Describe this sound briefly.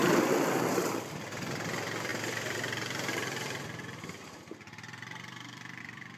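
ATV engine pulling away under load while towing a trailer.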